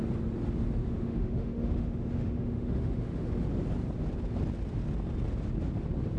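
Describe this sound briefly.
Heavy wind rumble buffeting a GoPro mounted on a McLaren 12C at track speed.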